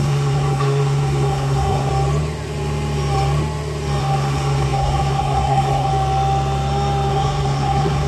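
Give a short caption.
JCB 3DX backhoe loader's diesel engine running steadily at close range, with a steady whine above the engine hum.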